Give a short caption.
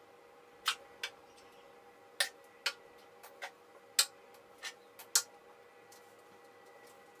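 Steel bench chisels being set one by one against a wooden bar with hidden magnets: a string of sharp, irregular metallic clicks as the blades snap onto the magnets and tap against each other.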